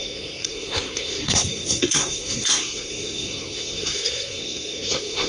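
A handful of short light clicks and taps from kitchen utensils on a steel plate, a metal spoon and bread slices being handled. The clicks are loudest between about a half and two and a half seconds in.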